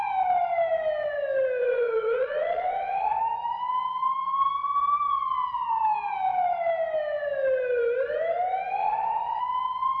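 A slow, siren-like wailing tone that slides down and back up again about once every six seconds, with no other instruments beneath it.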